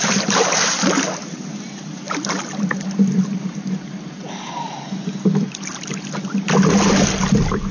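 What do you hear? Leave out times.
A hooked catfish thrashing and splashing at the water's surface beside a kayak: repeated short splashes, irregularly spaced, over a steady low hum.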